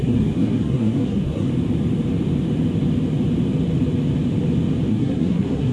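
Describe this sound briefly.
Steady, deep rumble of an airliner's cabin noise in flight, from the jet engines and the air rushing past the fuselage, heard from inside the cabin.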